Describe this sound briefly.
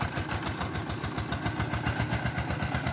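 Single-cylinder diesel engine of a two-wheel walking tractor running with a rapid, even chug, working to free the tractor and its loaded trailer from the mud.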